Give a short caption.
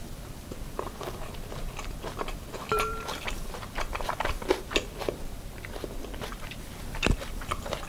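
Close-up chewing and mouth sounds of a person eating jajangmyeon made with glass noodles, pork and sliced green chilies, with many crisp crunches and wet clicks.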